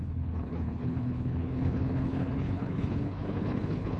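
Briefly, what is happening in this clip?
BMW R1200GS boxer-twin engine running at road speed, with wind noise on the microphone.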